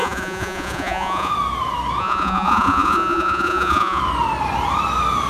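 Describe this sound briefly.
Several emergency vehicle sirens wailing and yelping over one another in heavy traffic.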